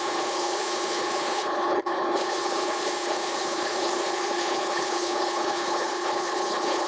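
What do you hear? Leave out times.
Air spray gun hissing steadily as it sprays primer, over a steady mechanical hum.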